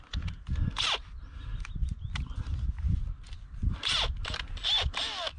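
Clicks and a few short rasping bursts as a peg-driver adapter is fitted into the chuck of a Makita cordless drill, with low wind rumble on the microphone; the drill motor is not running.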